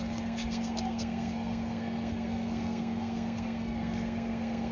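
A steady low hum over a faint even hiss, like a small motor or fan running, with a few faint scrapes of hands working moulding sand in the first second or so.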